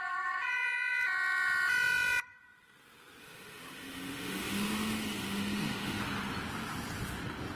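Ambulance two-tone siren alternating between a high and a low pitch, cutting off suddenly about two and a half seconds in. Then the ambulance's engine and tyres swell as it drives past and slowly fade.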